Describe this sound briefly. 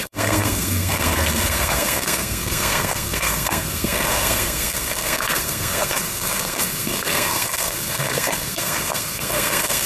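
Hand kneading and squeezing a moist Koofte Tabrizi mixture of minced lamb, rice, split peas and herbs in a bowl: faint squelching with many small scattered clicks.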